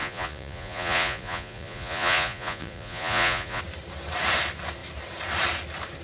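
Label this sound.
sponge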